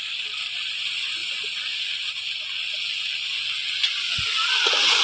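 Chorchori of fish head and vegetables simmering in an open steel wok: a steady bubbling, sizzling hiss that grows louder near the end, with a single low knock a little past four seconds in.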